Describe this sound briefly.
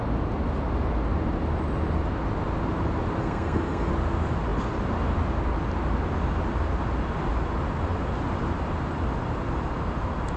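Steady low rumble of road traffic.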